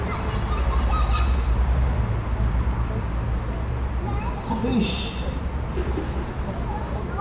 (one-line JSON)
{"title": "Marzili, zum abtrocknen - Marzili, hier Trocknen, zum abtröchne", "date": "2011-10-20 18:39:00", "description": "Jetzt Kunst 2011, Projekt maboart zum abtröchne, eine Klangcollage als Nachklang an den Sommer", "latitude": "46.94", "longitude": "7.45", "altitude": "503", "timezone": "Europe/Zurich"}